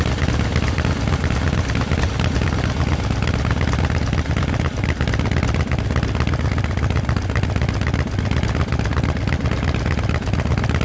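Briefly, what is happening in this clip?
Harley-Davidson Forty-Eight's air-cooled V-twin through Vance & Hines exhaust pipes, running loud and steady at a constant pitch.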